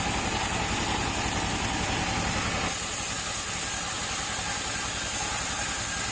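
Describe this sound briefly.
Diesel engine driving a band sawmill, running steadily with a low even beat.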